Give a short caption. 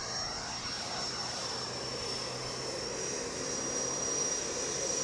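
Electric ducted fan of a Freewing Eurofighter Typhoon RC jet whining in flight.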